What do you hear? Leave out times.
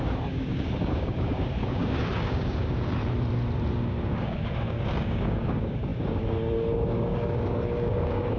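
A road vehicle under way.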